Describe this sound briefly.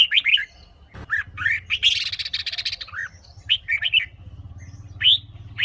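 Red-whiskered bulbul singing: short phrases of quick, falling whistled notes repeated over and over with brief pauses between them.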